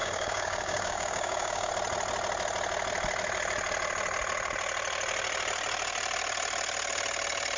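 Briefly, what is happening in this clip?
Audi A6 2.5 TDI V6 turbodiesel engine idling steadily.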